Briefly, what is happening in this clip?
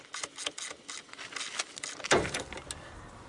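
A ratcheting wrench clicking as it turns the forcing screw of a ball joint separator tool, with metal clinking against the tool.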